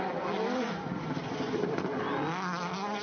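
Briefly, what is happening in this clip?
Car engine running at fairly steady revs.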